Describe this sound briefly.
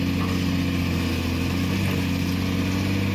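Caterpillar 336D hydraulic excavator's C9 six-cylinder diesel running steadily under working load, its pitch dipping briefly several times as the hydraulics take the strain.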